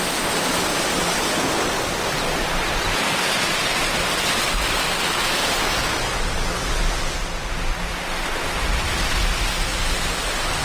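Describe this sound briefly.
Surf washing onto a sandy beach, its hiss swelling and easing as waves break, with wind buffeting the microphone.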